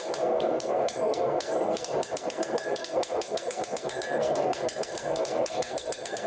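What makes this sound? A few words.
hammer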